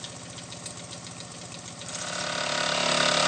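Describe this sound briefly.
Mamod SE2 toy live-steam engine running: steam hissing with a fast, even ticking from its single oscillating cylinder.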